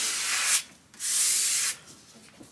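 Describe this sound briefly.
Hand sanding of a wooden guitar body's edge with a sanding block: two strokes of rasping hiss.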